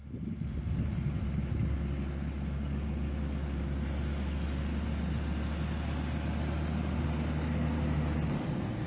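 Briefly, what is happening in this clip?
Diesel engine of a vacuum truck running, heard across several cut-together clips: a steady low engine note that changes abruptly at each cut.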